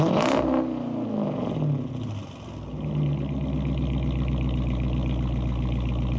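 Dodge Challenger R/T's V8 engine, freshly cold-started, revved once so the pitch jumps and glides back down over about two seconds, then settles into a steady deep idle.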